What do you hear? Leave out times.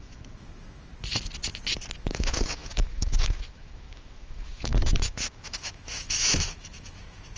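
A cat biting and pawing at a microphone cable, picked up through the microphone itself.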